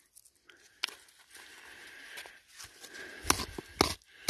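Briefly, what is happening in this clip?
Digging into loose, rocky bedrock with a rock pick and gloved hands.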